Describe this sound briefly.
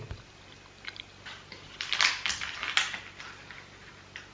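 Biting into and chewing a flaky egg yolk puff pastry: scattered crisp clicks.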